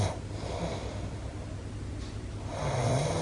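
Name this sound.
person snoring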